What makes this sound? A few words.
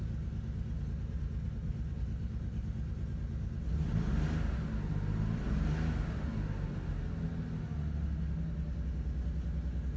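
car engine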